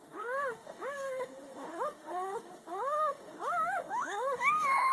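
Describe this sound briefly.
A litter of day-old newborn puppies squeaking and whimpering.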